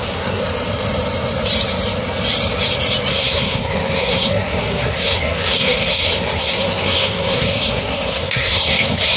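A slotted steel spatula scraping and stirring white sesame seeds as they dry-roast in a large iron kadai. It makes repeated scratchy strokes, roughly one a second, over a steady low rumble.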